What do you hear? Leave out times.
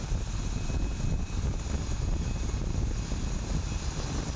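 F/A-18 Hornet's twin jet engines running at the catapult: a loud, steady rumble with a high turbine whine on top.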